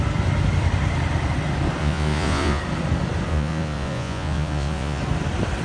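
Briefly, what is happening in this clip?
A motor scooter's engine running steadily under way, heard from on the scooter itself, with road and city traffic noise around it.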